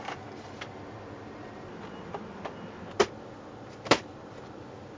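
Handling noise from unboxing a large plastic Transformers Unicron figure: a few light clicks and taps, then two sharper knocks about three and four seconds in.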